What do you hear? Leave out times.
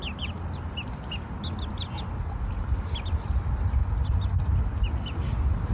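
Two-month-old Lemon Millefleur Sablepoot bantam chicks peeping, short high notes in quick runs. A low rumble runs underneath.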